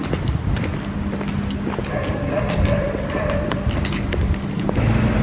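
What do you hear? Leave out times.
Outdoor city ambience recorded while walking: footsteps and distant voices.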